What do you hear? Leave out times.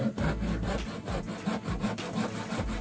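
Handsaw cutting a wooden boat plank in steady, rapid back-and-forth strokes.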